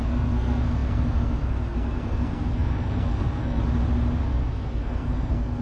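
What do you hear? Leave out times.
The engine of a 1968 International Loadstar CO-1700 cabover truck idling steadily. It was started cold on the choke and is running on a new set of spark plugs and plug wires.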